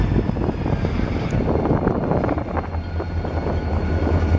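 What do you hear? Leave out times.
CSX diesel-electric road-switcher locomotives running at low throttle in a slow yard move, a steady low engine rumble.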